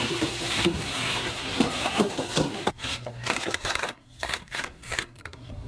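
Orange dimpled plastic Schluter tile underlayment membrane being unrolled and handled: dense crackling and rustling for about three seconds, then scattered clicks and light knocks.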